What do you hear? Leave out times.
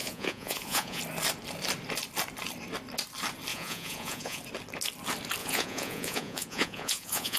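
Biting and chewing crispy deep-fried breaded pork cutlet (donkatsu) close to the microphone, the fried crust giving many sharp crunches.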